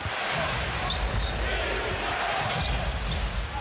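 Basketball game crowd noise: a steady arena murmur with a ball being dribbled on the hardwood court.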